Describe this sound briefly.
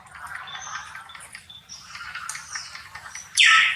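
Baby long-tailed macaque crying in short, high-pitched squeaks repeated again and again.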